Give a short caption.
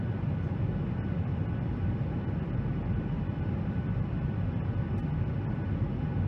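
Jet airliner cabin noise in flight: the steady rush of the engines and airflow heard from a window seat beside the wing, with a faint steady high tone over it.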